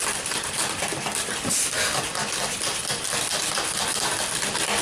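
Small plastic pieces and wrappers of a DIY candy kit being handled: light, irregular clicking and crinkling.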